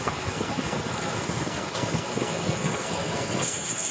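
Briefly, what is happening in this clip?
A motor running steadily.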